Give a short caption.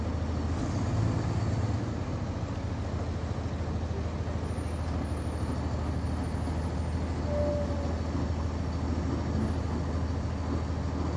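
Cummins ISC straight-six diesel of a 1999 NovaBus RTS transit bus running at a steady speed, heard from inside the bus as a constant low drone.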